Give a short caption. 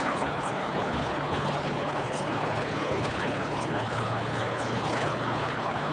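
Steady road noise heard from inside a moving vehicle.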